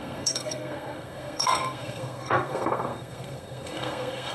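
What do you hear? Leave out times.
A few light clinks of kitchenware as a cup of egg yolks is tipped out over a bowl of whipped egg whites.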